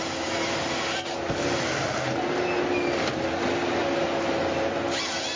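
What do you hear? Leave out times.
Forestry harvester's diesel engine running steadily under hydraulic load, with its harvester head repeatedly feeding stems through and cross-cutting them with its chain saw.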